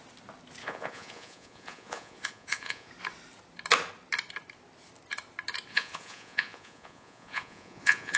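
Irregular sharp metallic clicks and clinks of hand tools and hardware as a bolt and nut are fastened on the engine's NOx sensor bracket. Several of them ring briefly, and the loudest comes about three and a half seconds in.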